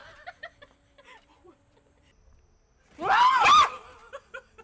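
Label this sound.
woman screaming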